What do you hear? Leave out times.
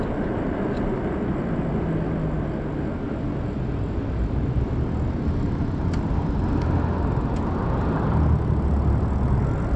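Wind rushing over the microphone and tyres rolling on asphalt as an e-bike is ridden at about 20 mph: a steady rush with gusty low buffeting.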